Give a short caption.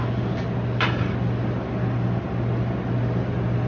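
Knife blade knocking against the steel cold plate of a rolled ice cream machine while melon is sliced on it.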